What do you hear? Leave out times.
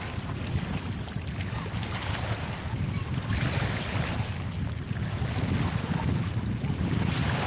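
Small waves washing on a stony shore.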